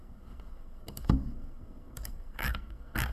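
Computer mouse clicking and its scroll wheel ratcheting as a web page is scrolled down: a handful of separate, irregularly spaced sharp clicks.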